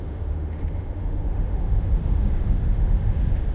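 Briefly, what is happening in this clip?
Off-road 4x4 driving along a muddy dirt trail, heard from a camera on its hood.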